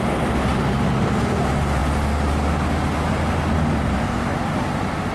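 Road traffic: a heavy vehicle's engine runs with a low, steady drone over tyre and road noise. The drone eases about four seconds in.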